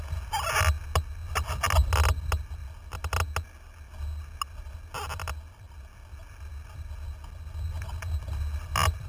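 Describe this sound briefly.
Wind rumbling on a windsurf rig's mast-mounted action camera while the board sails, with water slapping and splashing against the rig.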